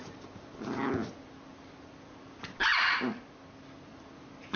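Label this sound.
dog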